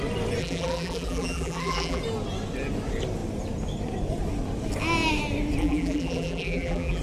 Soundscapes > Nature
Kids playing in the park, many birds
kids playing in a park, there are many birds around
birds, kids, park, playground